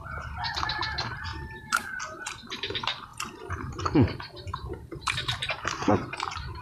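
People eating grilled snail satay off skewers by hand: a run of short clicks and mouth smacks of chewing, with two loud slurps that fall in pitch, about three and a half and five and a half seconds in.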